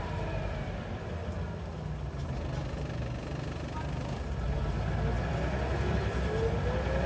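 Scania DC9 9-litre diesel and ZF Ecomat automatic gearbox of a Scania N94UB bus, heard from inside the saloon while the bus is under way. The drive grows louder about halfway through as it pulls harder, and a whine rises in pitch near the end as the bus accelerates.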